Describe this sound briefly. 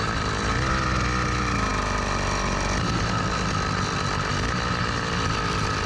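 Small two-stroke motorized-bicycle engine fitted with a speed carburetor running under throttle, its pitch rising and falling repeatedly as the revs change.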